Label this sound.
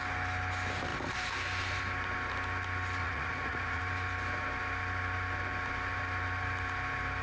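electrical hum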